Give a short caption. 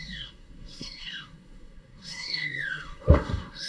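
Newborn kitten mewing again and again, played through a phone's speaker: about seven short, high mews, each falling in pitch.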